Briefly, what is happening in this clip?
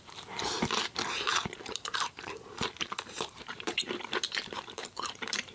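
A person chewing vegan pizza close to the microphone: a long, irregular run of crunching and biting sounds with short pauses between mouthfuls.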